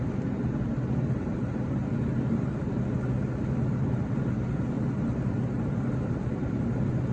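Steady low background hum with a faint hiss, the room's machinery or ventilation noise, with no distinct events.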